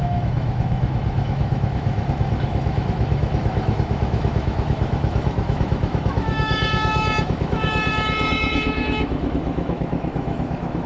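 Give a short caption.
Small narrow-gauge internal-combustion locomotive engine running with a strong rhythmic beat.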